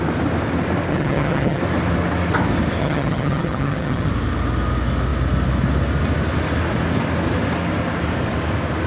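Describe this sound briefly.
Komatsu D61 crawler bulldozer's heavy diesel engine running hard under load as the machine works to free itself from deep bog mud. The engine note rises and falls, with a faint whine above it.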